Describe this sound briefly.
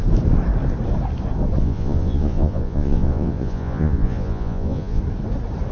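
Wind buffeting a phone microphone in gusts, with footsteps crunching on a gravel path.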